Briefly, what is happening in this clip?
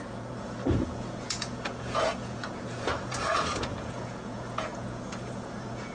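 A plastic spoon stirring fried rice in a cast-iron skillet: irregular knocks and scrapes against the pan.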